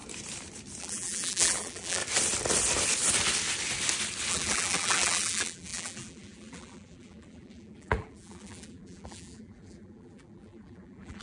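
Thin white wrapping crinkling and tearing as it is pulled off a tablet folio case, for about six seconds. Then a single sharp click and quiet handling of the case.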